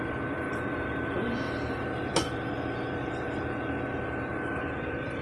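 Steady room hum with a constant thin high whine, broken by one sharp click about two seconds in.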